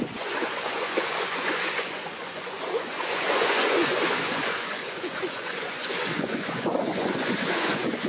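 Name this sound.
waves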